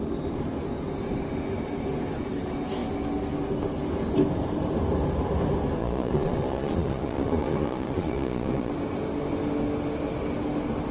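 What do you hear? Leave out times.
Bombardier Flexity Outlook C six-axle low-floor tram running, heard from on board: a steady rumble of wheels on rail with motor tones that drift slowly up and down in pitch.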